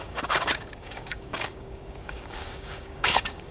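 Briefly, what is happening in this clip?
Handling of camping gear: rustles and small clicks as the leather straps and buckles of a canvas pack are pulled and fastened.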